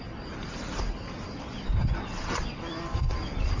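Handling noise from a hand-held camera being turned: a few soft low bumps from about two seconds in and one sharp click, over a quiet outdoor background. A faint high whistle falls in pitch about a second in.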